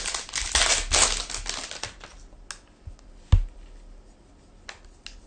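Foil wrapper of a trading card pack crinkling and tearing as it is opened, for about two seconds. Then quieter handling of the cards, with a few light clicks and one thump, the loudest moment, near the middle.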